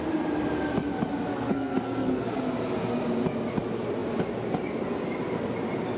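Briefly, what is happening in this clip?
Seibu new 2000 series eight-car electric train pulling into a station: steady wheel rumble with clattering knocks over rail joints and points, and a whine that falls steadily in pitch as the train slows.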